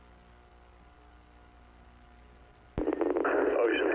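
Police radio channel: a faint steady hum with a few thin steady tones. About three seconds in, a sharp click marks a transmission keying up, and a tinny, narrow-band radio voice begins.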